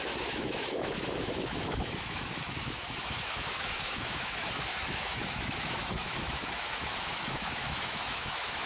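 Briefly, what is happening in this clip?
Waterfall rushing steadily, falling water spraying down a rock face.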